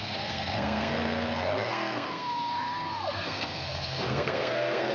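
Monster truck engine revving hard under a steady loud roar, its pitch climbing about a second in and again near the end.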